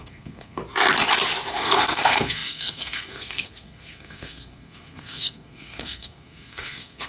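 A stack of paper trading cards being handled: cards slid one at a time off the front of the pile and across each other, with dry brushing and scraping, loudest for a second or so near the start and softer and sparser after.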